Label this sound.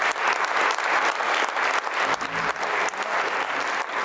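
audience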